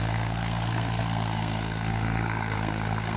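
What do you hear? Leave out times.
New Holland 3630 tractor's three-cylinder diesel engine running steadily under load while pulling a tined cultivator through the soil. It is heard close up, with a deep, even hum that holds the same pitch throughout.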